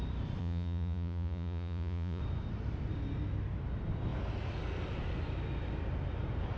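Steady road noise of riding a motorcycle in city traffic: the bike's engine and wind rush, with scooters around it. The hissing wind noise grows louder about four seconds in.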